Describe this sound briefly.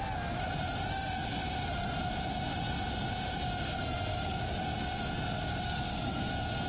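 FPV quadcopter's brushless motors and propellers whining.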